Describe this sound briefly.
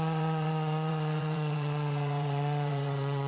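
Chainsaw engine running at high speed, its pitch sagging slightly under load as it cuts wood.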